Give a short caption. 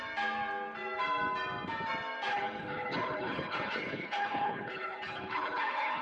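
A ring of six church bells, tenor about 8¾ cwt in G, being change-rung full circle. The bells strike one after another in a steady, unbroken stream of changes.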